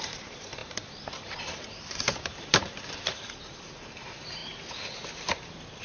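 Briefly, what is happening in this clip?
Rustling and sharp clicks of pitcher-plant leaves and pots being brushed and handled, in two clusters.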